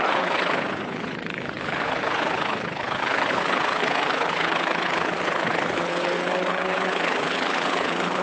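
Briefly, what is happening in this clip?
Ford Escort rally car's Cosworth BDA four-cylinder engine revving hard on a gravel stage. Its pitch climbs and drops again and again with the gear changes, over a steady rush of noise.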